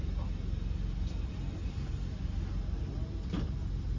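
Car engine idling, heard from inside the cabin as a steady low rumble, with a single sharp click about three and a half seconds in.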